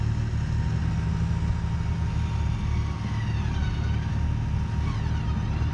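Pickup truck engines running steadily at low revs, a low rumble, as a stuck Ram 1500 is pulled slowly out of snow on a recovery rope. A few faint swooping squeals come about halfway through.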